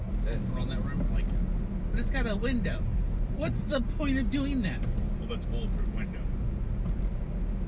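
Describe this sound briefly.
Steady low road and engine rumble inside a moving car's cabin.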